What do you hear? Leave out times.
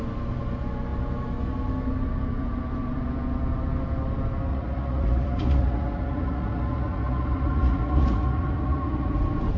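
Inside a 1992 Mercedes-Benz O405 bus under way: the OM447h six-cylinder diesel rumbles, and the drivetrain whine from the ZF 5HP500 automatic gearbox and rear axle rises in pitch as the bus accelerates.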